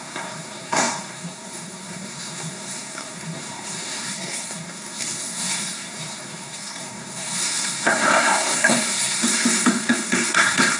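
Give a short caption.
Vinegar-and-eggshell calcium solution trickling from a glass jar through a metal mesh strainer into another jar, with a few sharp clinks of glass against the strainer.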